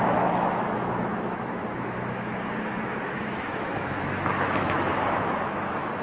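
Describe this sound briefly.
Street traffic noise: a steady rushing of passing vehicles that swells and eases.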